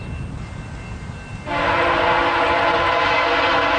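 Passenger train horn on a VIA Rail F40PH-2 diesel locomotive, sounding one long, loud, chord-like blast as the train approaches at speed. The horn comes in about one and a half seconds in and holds steady to the end.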